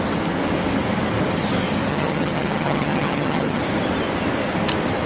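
Steady outdoor ambience with a low rumble, over which a faint high chirp repeats every second or so; one sharp click about five seconds in.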